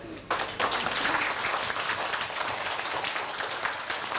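Audience applauding: many people clapping, starting suddenly about half a second in and going on steadily.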